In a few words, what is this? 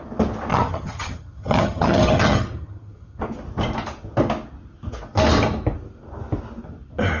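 dishwasher rack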